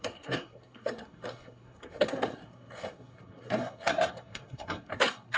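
Insulated electrical wire being pushed through red plastic conduit fittings into a metal junction box: irregular scraping, rustling and small clicks and knocks.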